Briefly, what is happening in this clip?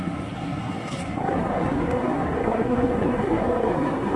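Steady mechanical drone of a running engine, like a large vehicle idling, with several steady tones over a rumble.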